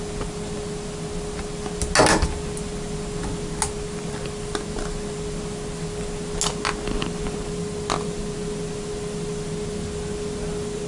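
Scattered clicks and knocks of hands and tools working on an opened laptop. The loudest is a sharp knock about two seconds in, and a few lighter clicks follow near the middle, over a faint steady hum.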